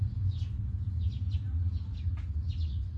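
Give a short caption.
Birds chirping outdoors in many short, rapid chirps.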